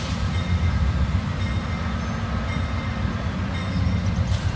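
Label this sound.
train horn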